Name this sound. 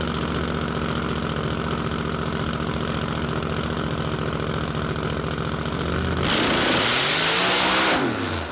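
drag truck engine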